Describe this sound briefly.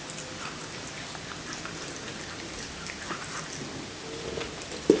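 A cat chewing and biting small pieces of vegetarian sausage.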